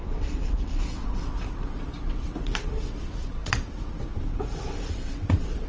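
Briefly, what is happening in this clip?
Hands pressing and rubbing along a cord on a wall.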